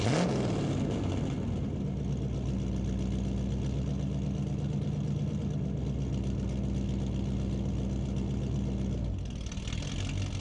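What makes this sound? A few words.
car engine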